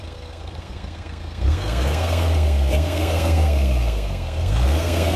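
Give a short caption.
BMW 320d E90's 2.0-litre turbodiesel heard at the exhaust tailpipes.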